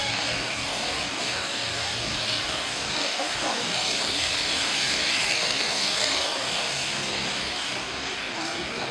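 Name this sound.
airplane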